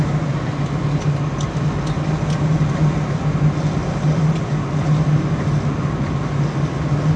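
Steady road and engine noise inside a car cruising at highway speed, about 80 to 90 km/h, with a continuous low hum under a wide rushing noise.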